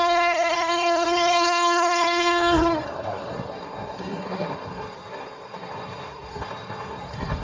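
A train horn sounds one steady note for about three seconds, dipping slightly in pitch as it cuts off, followed by the steady running noise of a train passing close by.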